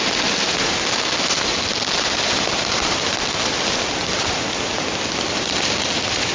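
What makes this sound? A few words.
night ambience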